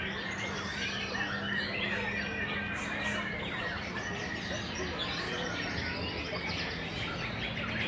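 Several caged white-rumped shamas singing at once: a dense, unbroken tangle of overlapping whistles and chirps. A faint steady hum sits underneath.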